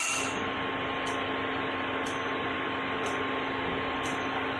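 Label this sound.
spoon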